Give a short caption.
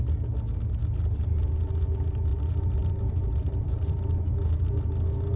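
Four-wheeler (ATV) engine running while riding along a dirt trail: a loud, steady low rumble with the engine note drifting slightly up and down, and scattered sharp ticks.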